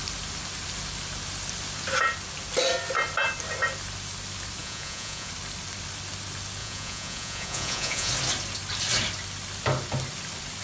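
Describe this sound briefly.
Oil sizzling and bubbling steadily around onion pakoda frying in a shallow black frying pan.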